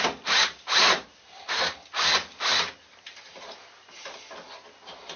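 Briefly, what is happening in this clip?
Wooden flight case being closed up: the lid set down with knocks and bumps.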